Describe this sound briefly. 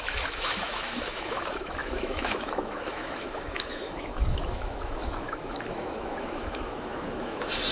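Small waves lapping and trickling against a rock ledge at the shoreline.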